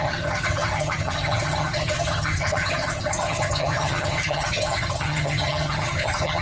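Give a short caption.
Water trickling and splashing steadily in a shallow tiled fry tank, with many small drips and ticks.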